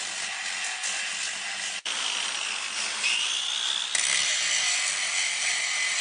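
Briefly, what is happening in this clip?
Stick (arc) welder crackling as it lays welds on steel.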